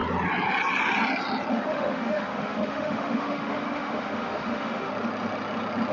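Railway track tamping machine running steadily, its engine and hydraulics making a continuous mechanical noise.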